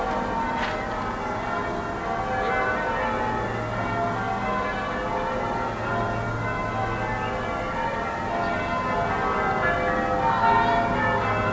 Telephone booth, Reading, UK - The sound of a telephone booth bell
Telephone booths have a sort of relic-like quality about them now that we all have mobile phones, and I found myself wondering how long it's been since this booth was either used to place or receive a call. You can hear the sounds of traffic on the road, the reflections from the bell-ringing practice further down the hill, and the mournful bleat of the unanswered phone as it rings away on its rocker.